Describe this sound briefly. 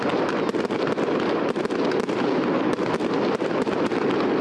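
Fireworks display: a dense, continuous crackling and popping of bursting aerial shells.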